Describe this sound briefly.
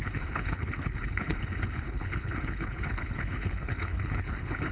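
Steady low rumbling and churning of a pedal boat moving through water, carried through the hull to a GoPro mounted on its bow.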